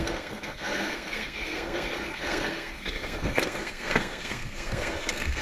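Mountain bike riding over a dirt trail: tyres rolling over dirt, leaves and roots, with scattered knocks and rattles from the bike and a low wind rumble on the microphone.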